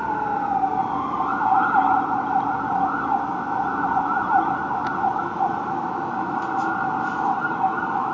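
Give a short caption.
Fire truck sirens wailing in slow rising and falling sweeps, with two sirens overlapping out of step.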